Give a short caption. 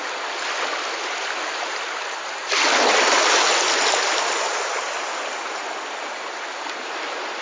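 Running water, a steady rush like a stream.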